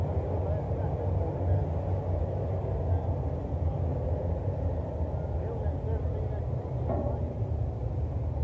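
Dirt late model race cars' V8 engines running off the pace as the field circles under caution, a steady low rumble with no hard revving.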